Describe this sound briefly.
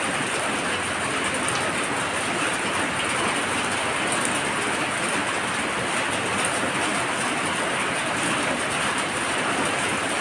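Heavy rain pouring down steadily onto a flooded street: a dense, even hiss that does not let up.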